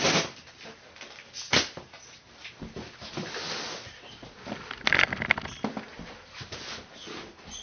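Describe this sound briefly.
Handling noise from a large cardboard shipping box being moved about on a wooden floor: several separate knocks and rustles.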